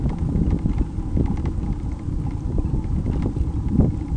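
Wind buffeting the microphone of a camera riding on a moving bicycle: an uneven low rumble, with scattered light clicks and rattles.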